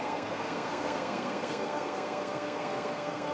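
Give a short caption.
Tram running along its track at steady speed, heard from inside the car: a steady rumble of wheels on rail with a hum of several held tones.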